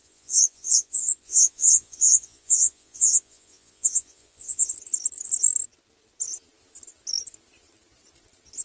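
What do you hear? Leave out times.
Pipit nestlings begging at the nest: high, thin cheeping in quick runs of short notes, broken by brief pauses.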